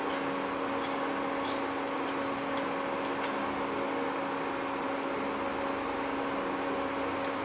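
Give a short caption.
Steady hum and fan noise from an electric cooktop heating a stainless steel saucepan of dry sugar.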